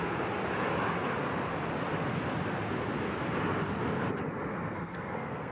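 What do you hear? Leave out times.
Boeing 787 Dreamliner's GEnx turbofan engines at climb power just after takeoff.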